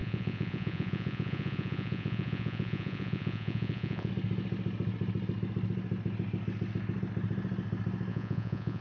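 Honda Click 125i scooter's single-cylinder four-stroke engine idling steadily through a LeoVince Cobra aftermarket exhaust, an even, rapid low putter with no revving.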